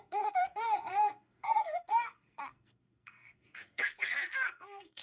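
A baby laughing in a string of short, high, repeated bursts, pausing for about a second partway through, then laughing again.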